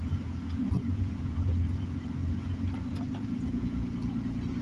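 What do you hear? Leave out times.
Car driving on a wet road, heard from inside the cabin: a low, steady rumble of engine and tyres.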